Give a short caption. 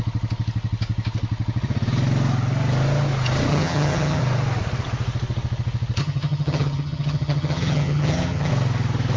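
Honda Rancher 420 ATV's single-cylinder four-stroke engine running loud and steady while being ridden, the revs rising and falling with the throttle.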